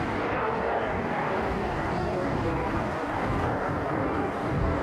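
Steady, loud jet noise from a formation of Aermacchi MB-339 PAN trainer jets, each with a single turbojet, flying overhead in close formation.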